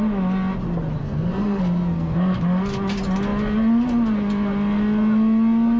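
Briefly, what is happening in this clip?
Peugeot 106 XSi rally car's four-cylinder engine heard from inside the cabin at racing pace, revving up and down as the driver lifts and accelerates for corners. Later it pulls hard in long climbs in pitch.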